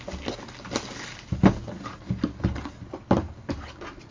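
Cardboard trading-card hobby boxes being handled and set down into stacks on a table: about eight irregular light knocks and taps, the firmest about one and a half seconds in, a little after three seconds, and near the end.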